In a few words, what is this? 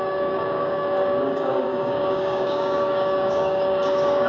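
machinery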